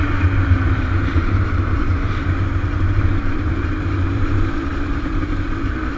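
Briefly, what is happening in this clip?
Dirt bike engine running while riding along a gravel track, its pitch wavering with the throttle.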